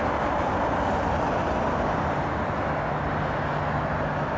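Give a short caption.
Jet engines of a British Airways Boeing 747-400 passing low overhead on final approach: a loud rush with a high fan whine that slowly falls and fades as the airliner flies on to land.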